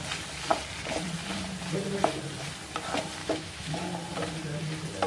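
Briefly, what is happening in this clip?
Wooden spatula stirring boiled chickpeas in a steel kadai.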